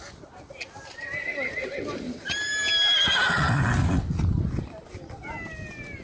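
A horse whinnying loudly about halfway through: a high, steady call that drops slightly in pitch and breaks into a lower, rougher sound before fading.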